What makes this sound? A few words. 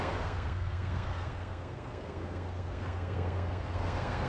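ocean waves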